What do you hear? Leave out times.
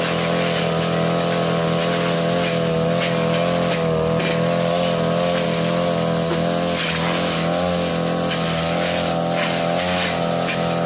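42cc two-stroke brush cutter running steadily at high speed, its metal blade cutting through thick grass and undergrowth. The engine note sags briefly a couple of times as the blade takes the load.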